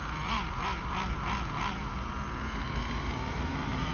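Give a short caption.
Traxxas T-Maxx 3.3's small two-stroke nitro engine running during break-in.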